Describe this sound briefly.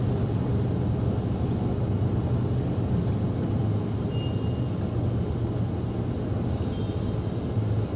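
Steady low rumble inside a car cabin, typical of the car's engine idling while it stands still.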